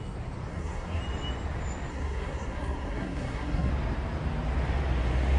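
A steady low rumble, and near the end one loud hit that rings on briefly.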